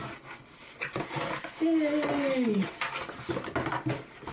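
Crinkly rustling with light clicks and taps as something is handled at close range. About two seconds in, a short tone falls in pitch.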